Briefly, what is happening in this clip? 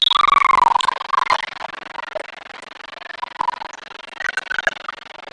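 Gym ambience in a multi-court volleyball hall.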